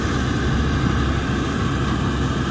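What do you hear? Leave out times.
Caterpillar 312B hydraulic excavator's diesel engine running steadily while the machine digs and swings.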